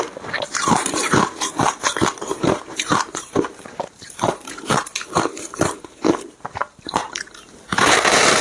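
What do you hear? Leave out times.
Close-miked chewing of crunchy, powdery, snow-like ice.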